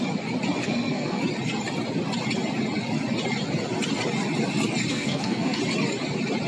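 Bangladesh Railway intercity passenger coaches rolling past close by: a steady rumble of wheels on the rails with scattered faint clicks.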